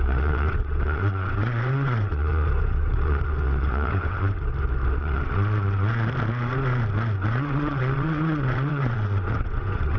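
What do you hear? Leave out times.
Dirt bike engine running hard across a rough stubble field, picked up at close range from the rear fender.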